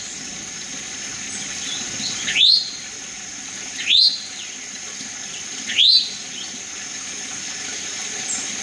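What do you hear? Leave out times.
A songbird calling.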